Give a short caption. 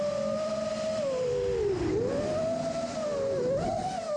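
A 5-inch freestyle FPV quadcopter's brushless motors and propellers whining, heard from on board. The pitch rises and falls constantly with the throttle.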